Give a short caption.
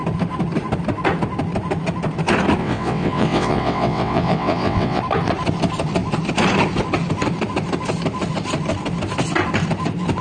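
HP Ink Tank 319 inkjet printer printing on heavy card stock: a steady rapid mechanical chatter from the moving print mechanism.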